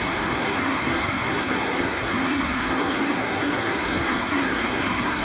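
Steady, even background hiss of room noise, with no distinct sound standing out.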